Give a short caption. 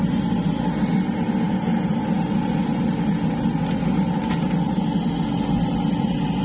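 JCB 3DX backhoe loader's diesel engine running steadily, with no revving up or down.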